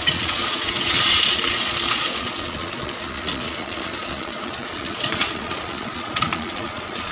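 Metal kitchen tongs clicking a few times against a wok and a stainless steel pot as pieces of fried black chicken are lifted into water, over a steady low stove rumble. A brief louder hiss comes about a second in.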